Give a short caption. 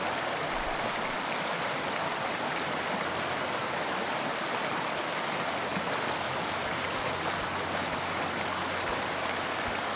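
Fast-flowing creek rushing steadily over stones.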